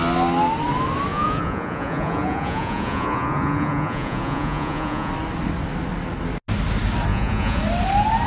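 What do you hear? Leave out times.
Police sirens on vehicles moving through traffic.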